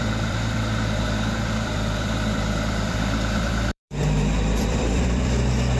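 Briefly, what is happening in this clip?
Komatsu motor grader's diesel engine running with a steady hum.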